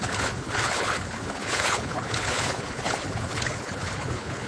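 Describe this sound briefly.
Creek water running steadily.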